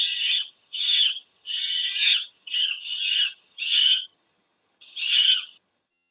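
Ring-tailed lemurs calling: a series of seven short, high-pitched cries, each under a second, with brief gaps between them.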